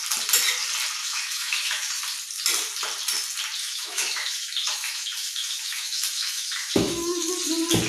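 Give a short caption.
Steady sizzling and fine crackling from a pan on a lit gas stove, with oil heating for the sabzi.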